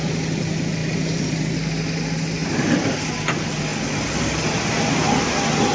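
Large Fendt tractor engine running under load while pushing maize silage up a silage clamp; the engine note shifts about halfway through and grows a little louder near the end. A sharp click is heard once, just past the middle.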